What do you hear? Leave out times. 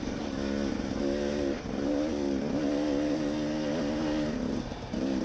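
Dirt bike engine under way on a trail, its pitch rising and falling as the throttle is worked through the gears, with a few brief drops when the throttle is shut.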